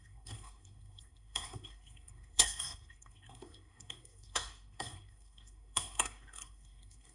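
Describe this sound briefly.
Metal spoon stirring chicken pieces in a yogurt marinade in a glass bowl, clinking against the glass in irregular sharp clinks, a few much louder than the rest, over a low steady hum.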